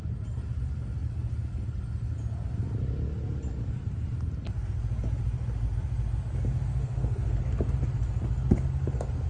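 Jeep Gladiator driving slowly over an off-road trail: a steady low engine and drivetrain rumble, with a handful of sharp knocks in the second half, the loudest about eight and a half seconds in.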